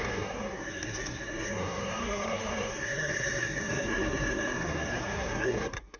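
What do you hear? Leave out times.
FPV quadcopter's electric motors whining loudly in flight, the pitch dipping and rising again with the throttle.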